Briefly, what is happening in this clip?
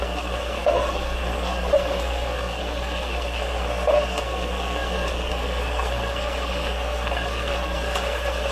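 Seasoned chicken juices and fat bubbling and sizzling steadily in a nonstick pot over a steady hum.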